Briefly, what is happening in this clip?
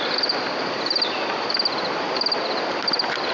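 A meadow insect chirping.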